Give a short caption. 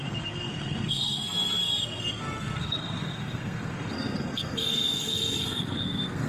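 Roadside street noise: traffic rumble and a babble of voices.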